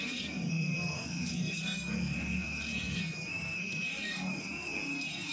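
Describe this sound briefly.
Small handheld rotary tool with a cutting disc running with a steady high whine as it grinds through a metal finger ring, water being poured on to cool the cut.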